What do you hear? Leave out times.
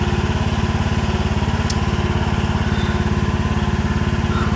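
An engine idling steadily, its pitch and level unchanged.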